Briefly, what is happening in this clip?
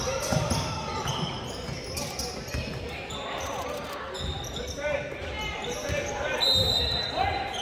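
Basketball game in a large gym: a ball bouncing on the hardwood floor again and again, under a continuous hubbub of indistinct voices from players and spectators.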